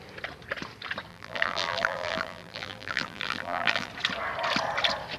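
A stray dog feeding at a bowl, with quick irregular clicks and wet mouth noises of eating.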